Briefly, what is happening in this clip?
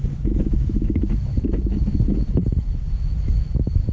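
Wind buffeting a handheld camera's microphone while walking on a dirt path: a loud, uneven low rumble with irregular knocks and rustles.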